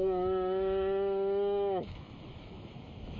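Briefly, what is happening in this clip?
Whitewater rapid rushing and splashing steadily around a tandem kayak as it rides through the waves.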